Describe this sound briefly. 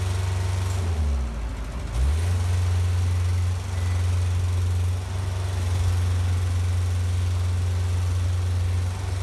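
Engine of a container side lifter running steadily with a deep hum.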